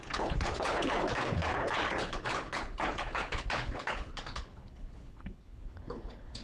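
A small audience applauding, many hands clapping together, dying away about four and a half seconds in.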